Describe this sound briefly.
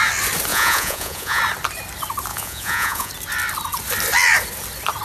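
A flock of house crows cawing: short harsh caws follow one another throughout.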